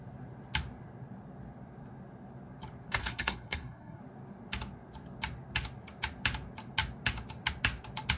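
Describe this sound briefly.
Geekstar DECK Hassium Pro 108 mechanical keyboard with clicky blue switches being typed on: a few single key presses.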